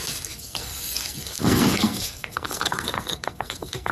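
Handling of a small plastic paint cup with a hinged lid and a wooden stir stick: a brief soft rustle about halfway through, then a quick run of small clicks and taps in the second half as the lid is opened and the stick works the paint.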